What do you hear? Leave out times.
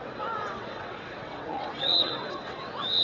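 Distant shouting of players on a football pitch.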